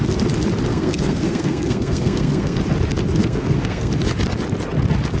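Hurricane Sandy's wind buffeting the camera microphone: a loud, continuous, fluttering rumble, with rain spattering on the camera.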